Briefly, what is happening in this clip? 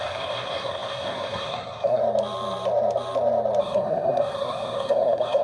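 Huina remote-control toy excavator running on its electric motors.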